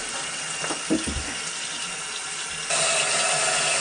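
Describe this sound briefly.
Water running steadily.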